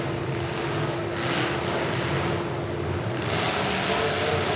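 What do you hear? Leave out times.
Several demolition derby car engines running and revving hard in repeated surges, their pitch rising and falling.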